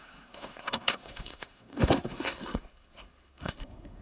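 Car key clicking and rattling in the ignition lock of an Audi A6 C5 as it is turned to the ignition-on position: a handful of short clicks, the loudest about two seconds in.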